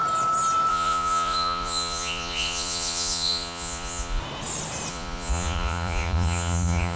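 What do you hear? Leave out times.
Birds calling and chirping.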